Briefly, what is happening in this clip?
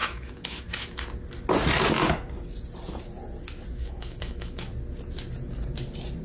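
Packaging handling noise: plastic wrapping and cardboard rustling and crinkling as a plasma cutter torch and its coiled hose are handled in their box, with small clicks throughout.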